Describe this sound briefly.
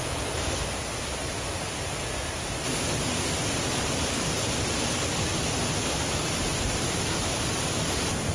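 Waterfall: a steady rush of falling water that holds even and unbroken.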